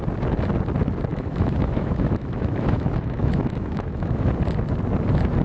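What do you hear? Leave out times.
Wind buffeting the microphone of a camera on a moving vehicle at highway speed, a steady rumble with road noise beneath.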